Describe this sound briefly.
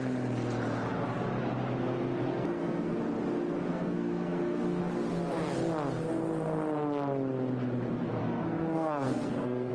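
Aerobatic race plane's propeller engine (Extra 330LX) running hard. Its pitch sweeps up and falls away again and again as the plane flies past and turns.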